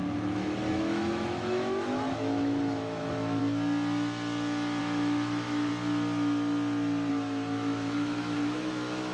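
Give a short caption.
Small-block V8 of a 440-cubic-inch-class 4x4 pickup pulling a sled at full throttle.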